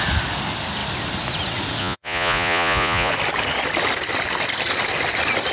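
Irrigation water gushing from the open end of a pipe and splashing onto a field, flowing steadily. After a brief cutout about two seconds in, it is louder and closer.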